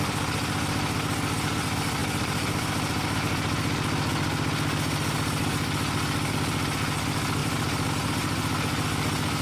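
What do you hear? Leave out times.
Band sawmill running steadily, its blade cutting lengthwise through a teak log: a constant machine hum under a dense, even sawing noise.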